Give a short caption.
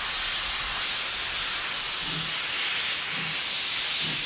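0-4-0 saddle-tank steam locomotive starting away with a train: a loud steam hiss, with the cylinder drain cocks open, under exhaust beats that come faster and faster as it gathers speed.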